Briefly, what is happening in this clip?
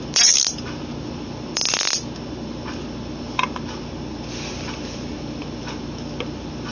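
Hands working on a bicycle bottle-holder mount: scattered light clicks and taps.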